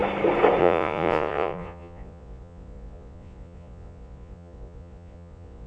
Washing Machine Washing cycle (contact mic)
Washing machine doing a washing cycle, recorded with a contact microphone.
mono, contact mic (JrF)